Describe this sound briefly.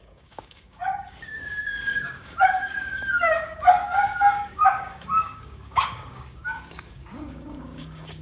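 A 15-week-old Belgian Malinois puppy whining and yipping in short bouts, worked up during ball-drive training.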